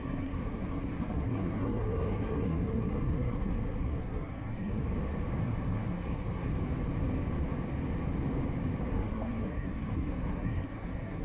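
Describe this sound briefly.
Tokyo Metro 7000 series electric train, with a Mitsubishi IGBT VVVF drive and 160 kW traction motors, running between stations, heard from inside the passenger car. A steady rumble of wheels on rail.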